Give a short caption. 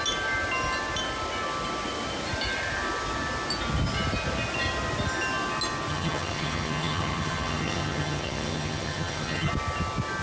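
Large tubular wind chimes ringing steadily in gusty wind, many strikes overlapping into long sustained tones. Wind gusts buffet the microphone throughout.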